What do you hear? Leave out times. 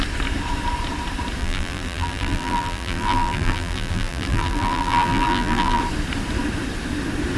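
Wind rumbling on the microphone over moving river water, with scattered light clicks and a faint on-off tone.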